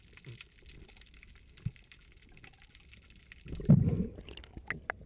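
Muffled water sound picked up through an underwater camera housing: faint crackling, then a loud, low rush of water about three and a half seconds in, followed by a few sharp clicks.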